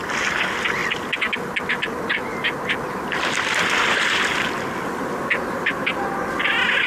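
Water splashing as two great crested grebes fight, wings and bodies churning the surface, loudest about halfway through with a shorter splash near the end. Around it runs a loose string of short, sharp clicking calls, several a second.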